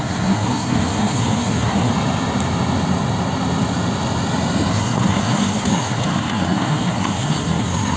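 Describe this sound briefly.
Combine harvester running steadily while it cuts a paddy crop.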